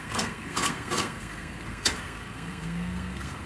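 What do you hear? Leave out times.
Small sharp clicks of metal grooming tools working a matted patch of chinchilla fur.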